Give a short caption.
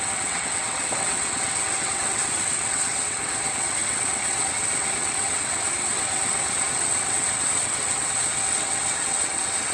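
Engine-driven sawmill saw cutting a coconut-wood log.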